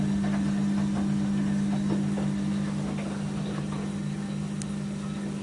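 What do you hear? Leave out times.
Hotpoint-Ariston Aqualtis front-loading washing machine running, a steady hum with scattered light clicks as the drum turns.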